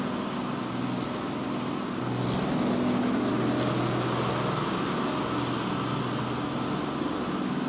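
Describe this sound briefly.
Experimental soundtrack drone: a dense wash of noise over steady low hum tones.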